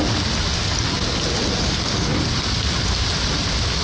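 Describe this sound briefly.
Breaded snakehead nuggets frying in hot oil in a cast-iron skillet.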